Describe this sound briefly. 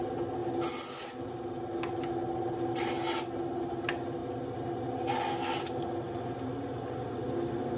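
WEN 3939 9-inch bandsaw with a 1/4-inch blade running steadily and cutting through wood.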